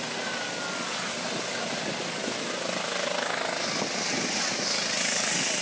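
Rescue helicopter hovering low, its rotor and turbine noise a steady, dense wash of sound, with a brighter hiss coming up about four seconds in.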